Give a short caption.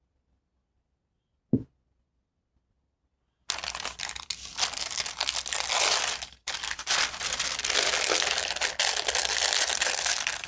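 Thin plastic piping bag crinkling and rustling in bursts with short pauses as it is handled, snipped at the tip with scissors and opened out into a cup.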